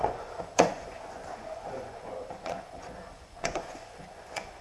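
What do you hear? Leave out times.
Irregular sharp clicks and knocks of a person moving about with gear.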